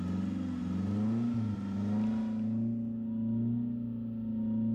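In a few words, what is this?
car engine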